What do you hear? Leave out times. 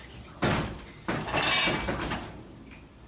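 Metal spoons and dishes clattering in several short bursts, from someone rummaging among dishes for a clean spoon.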